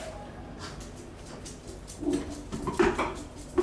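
A few faint clicks and a light knock about three seconds in as a coffee plunger (French press) is handled on the kitchen counter, with a couple of brief low hums in between.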